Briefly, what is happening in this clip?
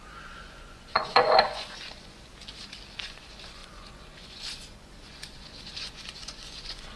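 Metal cup and small parts clinking and clattering as they are handled.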